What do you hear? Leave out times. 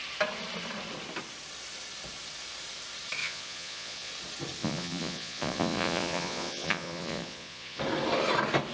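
Moose roast sizzling in butter in a cast-iron skillet as it finishes browning, a steady frying hiss.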